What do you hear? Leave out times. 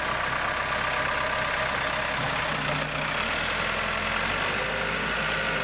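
Case 4T-390 four-cylinder turbo diesel engine of a Case 580 Super M backhoe running steadily, its speed shifting a few times.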